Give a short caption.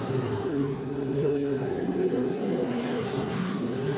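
Mud truck's engine at wide-open throttle, holding a high steady pitch as the big tyres throw mud.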